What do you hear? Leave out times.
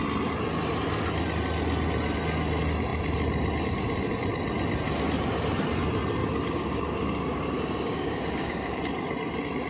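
Radio-controlled hydraulic scale excavator working: its hydraulic pump drones steadily, with short whines that rise and fall as the boom, arm and bucket move.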